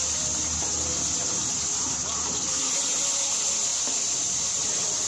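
Whole fish frying in hot oil in a nonstick wok: a loud, steady sizzle.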